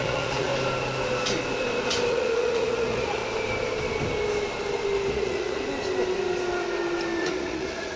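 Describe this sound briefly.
Onboard running noise of a Seibu 2000 series electric train slowing down. Several motor and gear whines fall steadily in pitch and the rumble gets quieter.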